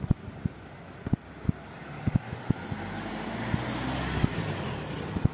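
A car passes along the street, its noise swelling to a peak about three and a half to four and a half seconds in and then fading, over the sharp, steady steps of someone walking on tiled pavement.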